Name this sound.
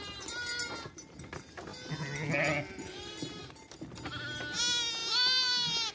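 sheep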